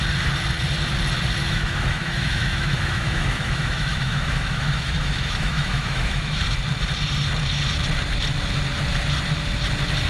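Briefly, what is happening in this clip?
Triumph Daytona 675's three-cylinder engine with an Arrow exhaust running steadily at highway cruising speed, under heavy wind rush over the camera microphone. A few faint, slow changes in engine pitch come and go.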